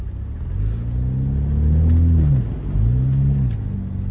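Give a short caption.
Jeep engine under way on a dirt trail.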